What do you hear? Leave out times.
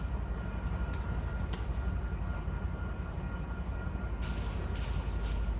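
Amtrak Pacific Surfliner bilevel passenger cars rolling past on the rails: a steady low rumble.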